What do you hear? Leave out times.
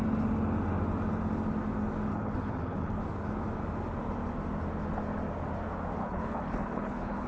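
Motorcycle engine running steadily at low revs in slow, jammed traffic, a constant low hum with road and traffic noise around it.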